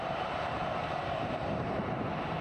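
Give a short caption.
Jet airliner engines running as the plane departs: a steady drone with a faint high whine above it.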